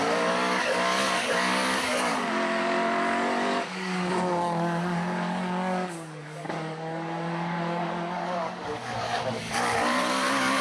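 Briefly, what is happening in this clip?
Hillclimb racing cars, among them an Opel Kadett C, taken one after another at full throttle: engines revving high, dropping and climbing again with each gear change through the bends.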